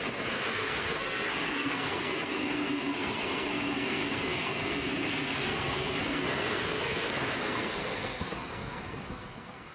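WESTBahn class 4010 Stadler KISS double-deck electric multiple unit running past: steady rolling noise of wheels on rail with a low hum from the drive, loudest mid-pass and fading as the train moves away near the end.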